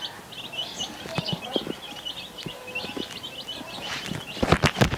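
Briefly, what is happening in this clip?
Chicks peeping.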